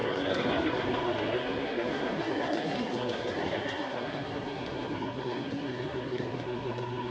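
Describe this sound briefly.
Hornby model Class 50 diesel locomotive's DCC sound decoder playing a Legomanbiffo Class 50 engine sound file through a large EM2 speaker, with the engine running steadily under load.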